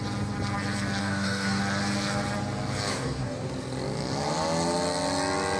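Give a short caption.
Engine and propeller of a giant 168-inch Aero Works Carbon Cub RC airplane in flight, its pitch sweeping up and down several times as it manoeuvres overhead.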